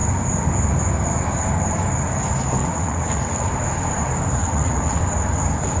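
Crickets trilling steadily in one continuous high-pitched note, over a faint low background rumble.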